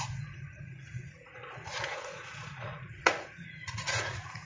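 Spatula stirring wet chicken and cauliflower in a metal pot, scraping and knocking against the pot, with a sharp clink about three seconds in.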